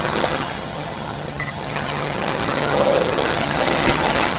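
Beach ambience: surf washing on the shore with wind on the microphone, and faint voices of people on the beach.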